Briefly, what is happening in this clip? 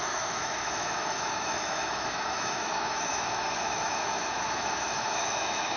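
Handheld electric heat gun running steadily: a constant rush of blown air with a thin high whine, shrinking heat-shrink tubing.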